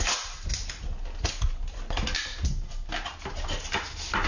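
Clear hard-plastic iPod Touch box being opened and handled: irregular sharp plastic clicks and short scrapes as the lid comes off and the device is lifted from its tray.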